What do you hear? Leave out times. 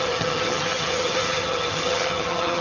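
Hoover vacuum cleaner running steadily with a constant motor whine, cleaning up a test mess on a carpet through its hose and wand, with a few brief clicks and rattles of debris.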